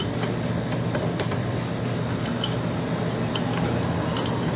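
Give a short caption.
1949 Westinghouse H-223 tube television switched on, its speaker giving a steady low hum with scattered faint crackles and ticks, the scratchy speaker noise of the freshly restored set.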